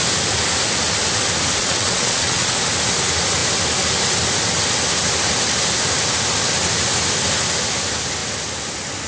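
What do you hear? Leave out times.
Waterfall cascading over rocks into a pool.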